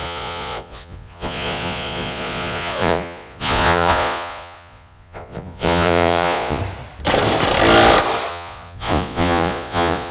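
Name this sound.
power tool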